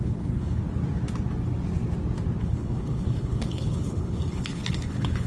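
Steady low room hum, with a handful of faint clicks and rustles from light handling in the second half.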